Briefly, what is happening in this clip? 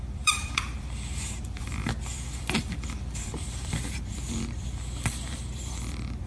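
A squeaky plush toy squeaking in short, sharp squeaks as two pugs mouth it.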